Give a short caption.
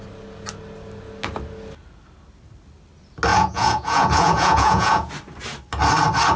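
Hand saw cutting oak dovetails: after a few light starting strokes, a back saw guided against a magnetic saw guide saws in two loud runs of quick, even strokes.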